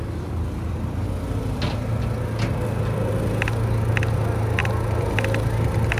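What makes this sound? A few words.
car engine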